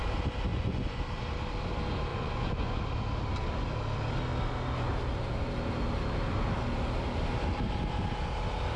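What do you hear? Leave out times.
Suzuki V-Strom 650 XT's V-twin engine running under way on the road.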